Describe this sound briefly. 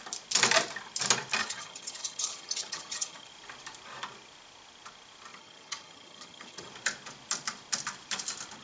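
Irregular small metallic clicks and taps of a screwdriver on a light switch's brass terminal screws and steel mounting strap as the wires are unhooked, coming in scattered clusters.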